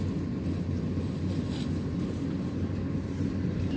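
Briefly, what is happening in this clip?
Yanmar YH850 combine harvester's diesel engine running steadily, a continuous low drone.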